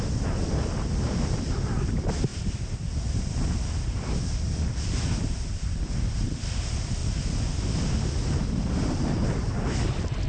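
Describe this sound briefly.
Strong wind rushing over the camera's microphone, with the hiss and scrape of a snowboard sliding and turning through snow that swells now and then.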